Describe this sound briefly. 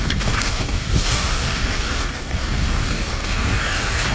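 Mountain bike being ridden on a dirt trail: wind rushing over the microphone and tyres rolling over the ground, with many short knocks and rattles from the bike over rough terrain.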